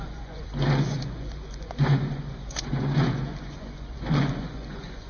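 Military procession drums playing a slow, steady funeral-march beat, about one deep stroke every second.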